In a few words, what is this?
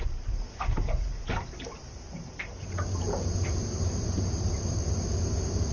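boat hull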